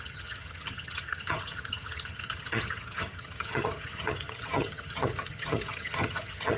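Water running from a kitchen tap into a sink, with a run of light knocks and clatters about two a second from about three seconds in.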